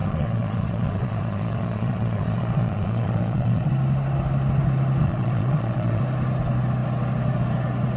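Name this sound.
truck engine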